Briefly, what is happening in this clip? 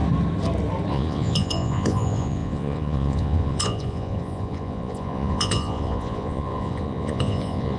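Eating by hand from a ceramic plate.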